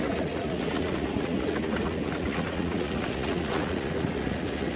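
Steady rushing roar of a propane burner under a crawfish boiling pot, with a light clatter of boiled crawfish and a plastic scoop on a stainless steel dumping table.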